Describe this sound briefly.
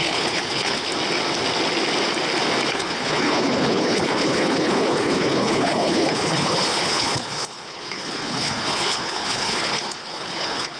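Mountain bike riding down a dirt forest trail: tyres rolling over dirt and leaves, the bike rattling over bumps.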